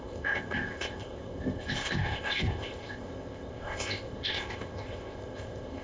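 Dry bare branches rustling and scraping against the rim of a ceramic vase as they are handled and set in place: a scatter of soft clicks and rustles, the loudest about two seconds in, over a faint steady room hum.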